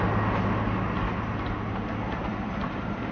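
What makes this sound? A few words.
diesel train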